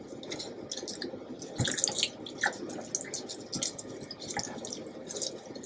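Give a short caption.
Raw chicken thighs coated in olive oil and spice blend being handled with a gloved hand in a bowl.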